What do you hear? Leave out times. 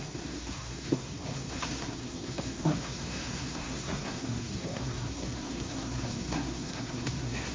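Thick-cut beef and marinated offal sizzling on a gas-fired yakiniku tabletop grill.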